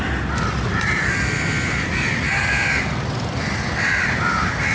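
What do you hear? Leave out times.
Crows cawing outdoors, many short harsh calls repeating throughout, some overlapping, over a steady low background noise.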